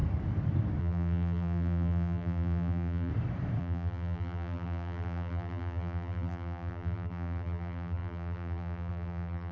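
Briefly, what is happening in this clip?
Wind buffeting the microphone.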